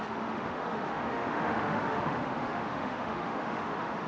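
Street traffic noise, a vehicle passing: a steady rushing sound that grows louder to about two seconds in, then fades.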